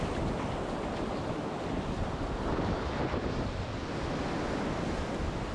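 Ocean surf washing up on a sandy beach, a steady rushing noise, mixed with wind buffeting the microphone.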